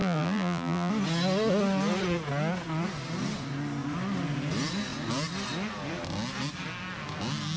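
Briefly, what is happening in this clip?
Several small youth dirt bikes revving along a dirt trail, their engine notes climbing and falling as the riders work the throttle and shift.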